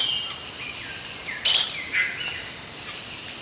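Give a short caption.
Birds calling.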